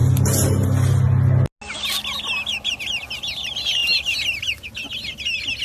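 A loud, steady low drone cuts off a little under one and a half seconds in. Then a group of hens clucks and chirps with many quick, high, repeated calls.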